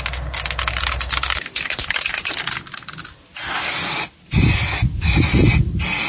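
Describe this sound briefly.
An aerosol spray-paint can is shaken.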